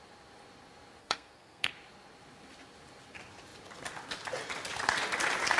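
Two sharp clicks about half a second apart: a snooker cue tip striking the cue ball, then the cue ball hitting the yellow. From about the middle, audience applause builds steadily louder as the yellow is potted.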